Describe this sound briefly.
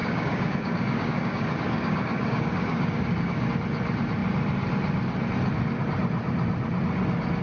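Diesel engine of a Challenger MTC775E tracked tractor idling steadily.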